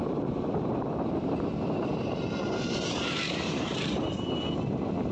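Motorcycle engine running steadily while riding, with wind rushing over the microphone. A louder hiss rises and fades between about two and a half and four seconds in.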